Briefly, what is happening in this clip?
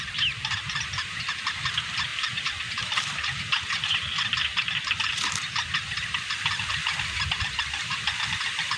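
A steady chorus of rapid ticking and chirring animal calls, with a faint low rumble beneath.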